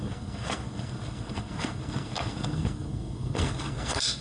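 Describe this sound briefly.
Soft rustling of clothing with a few light clicks.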